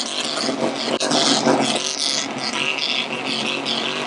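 A busy, steady mix of car engines and a crowd of people, with no single sound standing out.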